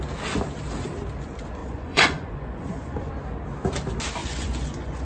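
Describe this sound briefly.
Unpacking a candle warmer lamp from a cardboard box: cardboard and packaging rustling.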